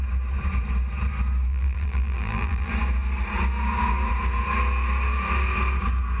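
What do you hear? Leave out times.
Hobby stock race truck's engine running hard, heard from inside the cab with a heavy low rumble, the engine note rising and falling as the truck goes around the dirt oval.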